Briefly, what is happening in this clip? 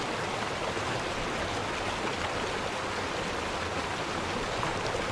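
Fast-flowing, shallow stream rushing over rocks and through small rapids: a steady, even rush of water that goes on without a break.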